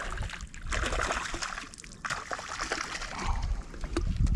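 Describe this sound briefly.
Water lapping and splashing at the lake edge.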